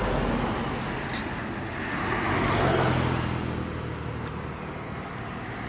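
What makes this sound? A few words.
road traffic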